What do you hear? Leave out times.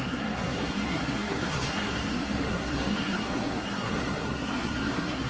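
Heavy road-roller diesel engines running, with a reversing alarm beeping steadily over them.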